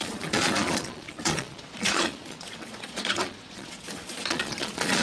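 A box of small salvaged mower parts (fuel caps, pull cords and the like) being rummaged through by hand: irregular clattering and rattling of plastic and metal pieces, half a dozen bursts.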